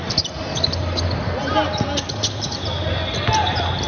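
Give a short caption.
Indoor basketball game sounds in a large, echoing gym: the ball bouncing on the court.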